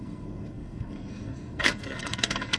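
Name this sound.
fork and bowl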